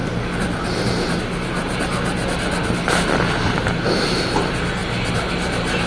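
Colored pencil scratching on paper as a flower drawing is shaded in, over a steady low hum. A single sharp click about three seconds in.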